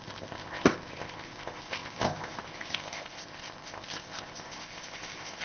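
Sausage, pasta and vegetables in a little chicken stock sizzling faintly and steadily in a nonstick pan, with fine crackles throughout. Two sharp clicks stand out, about half a second in and again about a second and a half later.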